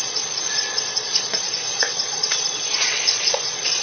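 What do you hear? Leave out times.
Steady high-pitched drone of insects, with a few faint sharp clicks scattered through it.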